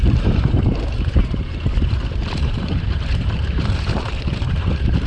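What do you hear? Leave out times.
Wind buffeting the microphone of a handlebar camera on a bicycle racing over a dirt track, with a steady low rumble from the tyres on the rough ground.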